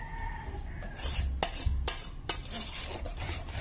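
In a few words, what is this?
rooster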